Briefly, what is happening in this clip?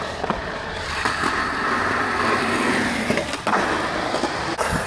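Skateboard wheels rolling over rough concrete with a steady rumble, broken by about seven sharp clacks of the board hitting the ground as the skater pops and lands.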